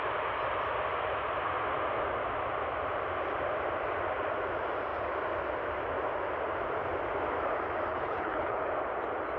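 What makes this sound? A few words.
jet engine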